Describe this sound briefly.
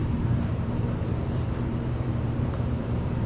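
Steady low electrical hum of refrigerated drink display cases, an even drone with no distinct events.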